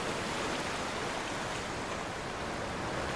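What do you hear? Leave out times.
Sea surf washing onto a pebble beach, a steady rushing wash.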